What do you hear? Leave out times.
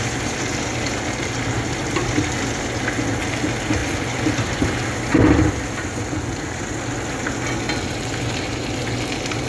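Marinated chicken pieces sizzling steadily in a frying pan, with a slotted spatula scraping and knocking against the pan several times as the pieces are turned.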